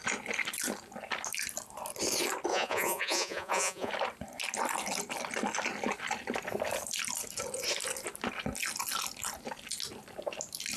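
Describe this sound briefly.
Close-miked wet chewing of braised kimchi and Spam, with irregular short clicks from wooden chopsticks against the pot.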